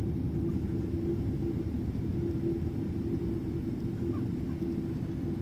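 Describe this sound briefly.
Airliner cabin noise during the landing rollout: a steady low rumble of the engines and the wheels on the runway, easing slightly as the plane slows.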